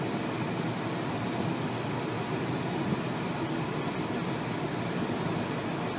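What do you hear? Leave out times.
Steady noise inside a car: a constant low rumble of engine and road with a hiss like the ventilation fan.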